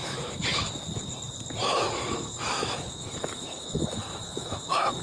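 Insects chirping steadily in a high, even drone, with two soft swishing noises, about two seconds in and again near the end.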